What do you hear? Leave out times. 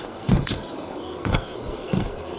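Crickets chirping steadily in a high, pulsing trill. Scattered soft footsteps and light knocks sound over it.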